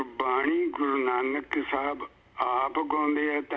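A man's voice in long, drawn-out phrases, thin and narrow as over a remote call line.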